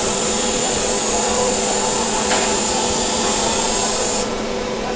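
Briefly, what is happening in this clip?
Steady hum of operating-room arthroscopy equipment.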